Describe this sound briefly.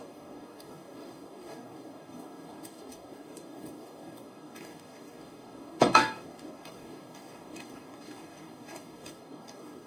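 Kitchen handling sounds over a steady low hum.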